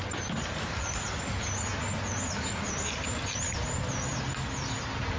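A small bird singing a run of high, wavering whistled notes, about three a second, stopping shortly before the end. A few light clicks of handling occur near the start and once near the end.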